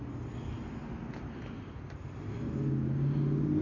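A motor vehicle's engine running with a low steady hum, growing louder over the last second and a half.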